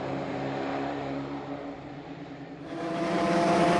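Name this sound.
race car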